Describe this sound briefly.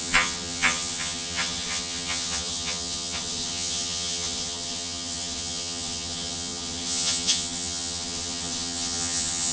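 Egg crepe batter and diced meat sizzling steadily on a flat-top steel griddle. A metal scraper clicks and scrapes against the plate in several brief flurries.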